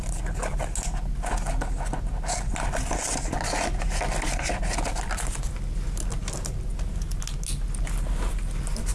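Prop paper bills and clear plastic binder envelopes rustling and crinkling as cash is handled and the pockets are flipped, with many small clicks and rustles.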